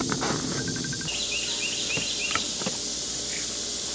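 Steady high insect drone, with a bird calling a quick run of short falling chirps from about a second in until past the middle. A few faint clicks near the start.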